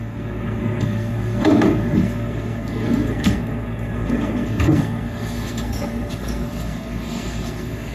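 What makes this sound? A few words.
cabinet door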